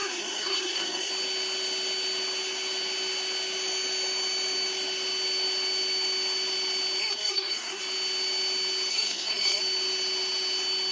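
Pump motor running steadily with a constant hum while a hose sends a strong jet of water splashing onto the pond surface.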